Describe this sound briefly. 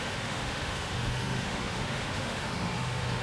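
Steady hiss of rain, with a road vehicle passing.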